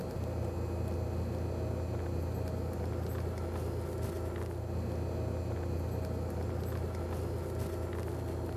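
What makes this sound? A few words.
machine hum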